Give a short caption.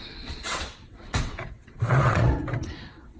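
Metal oven rack and baking tray sliding and clattering as a tray of fish is pushed into an oven: several scraping knocks.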